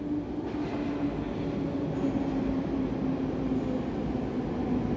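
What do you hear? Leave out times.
The Sinergiya-1 diagnostic metro train pulling into the station, its rumble growing louder as it approaches. A humming tone falls slowly in pitch as the train slows, with some wheel squeal.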